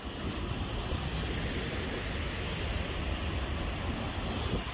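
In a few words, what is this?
electric locomotive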